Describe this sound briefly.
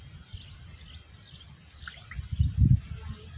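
Birds chirping intermittently around a reedy swamp.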